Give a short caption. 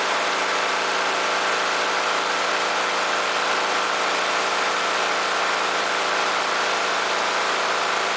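A power drill spins over a 12 HP Briggs and Stratton mower engine in two short bursts, standing in for its non-functional starter, its whine rising each time.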